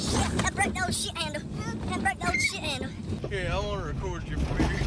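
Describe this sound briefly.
Inside a small car driven hard over a rough dirt trail on three flat tires: a loud, steady rumble of engine, tyres and the jolting body.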